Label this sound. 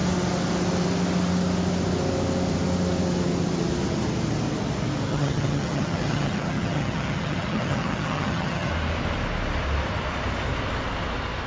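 diesel generator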